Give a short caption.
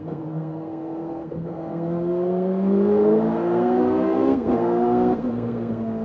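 Suzuki Hayabusa inline-four engine of an MK Indy sports car, heard onboard, pulling through the gears: the revs climb and fall again and again, with a short sharp crack where the pitch drops at each gear change.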